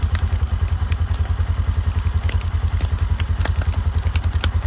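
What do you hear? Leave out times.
Dry pasture grass burning with scattered crackles, under a loud, steady low rumble that pulses rapidly.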